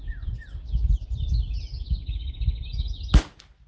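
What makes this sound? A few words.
rifle shot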